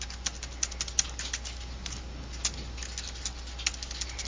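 Computer keyboard being typed on: a run of faint, irregular key clicks, several a second.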